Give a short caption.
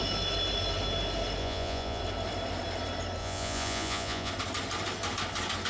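Twin diesel locomotives, led by a WDG4 (EMD GT46MAC), passing close with a heavy engine drone and thin wheel squeal, hauling loaded BTPN tank wagons.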